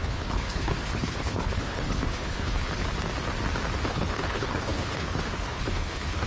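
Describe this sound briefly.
Heavy rain drumming on an umbrella: a steady dense hiss with many sharp drop taps throughout.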